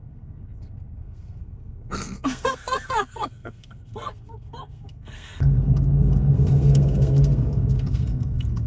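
Low rumble of a car on the move, heard from inside the cabin, stepping up sharply to a louder, fuller drone about five and a half seconds in; a child's voice speaks briefly in the middle.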